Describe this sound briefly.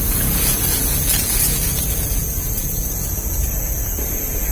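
Footsteps and rustling through dense leafy undergrowth, with a few sharp twig snaps.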